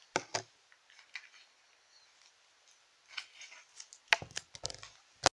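Light plastic clicks and rattles from a hard plastic Kinder Joy capsule and its small plastic toy pieces being handled: a couple of clicks at the start, a quick cluster about four seconds in, and two sharp clicks near the end.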